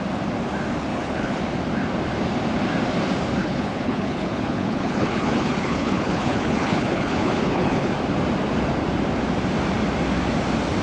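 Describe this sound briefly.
Pacific surf breaking on rocks, a steady rushing wash of waves that swells and ebbs without a pause.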